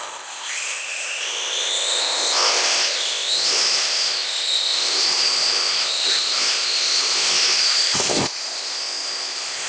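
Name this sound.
quadcopter drone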